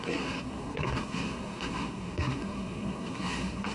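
Handling noise from a homemade portable speaker box being moved on a desk: a sharp knock about a second in and a few softer bumps, over a faint steady low hum.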